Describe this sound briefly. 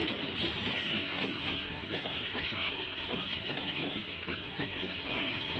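Passenger coach of a diesel-hauled express train running along the track, heard from the open coach doorway: a steady loud rumble of wheels on rail, with rapid clicking over the rail joints.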